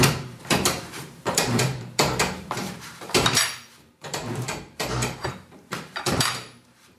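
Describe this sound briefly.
A stiff run-flat tire's bead and sidewall being forced and levered against an alloy rim on a tire changer.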